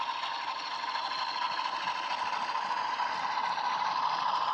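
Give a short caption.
Sound decoder in a model Class 47 diesel locomotive playing a recorded Class 47 (ETH-fitted) engine through the model's small speaker.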